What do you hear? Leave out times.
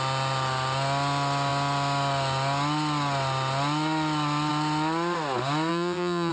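Radley 50cc Chinese-clone two-stroke chainsaw cutting into a pine log at high revs, the engine pitch dipping several times as the chain bogs in the cut.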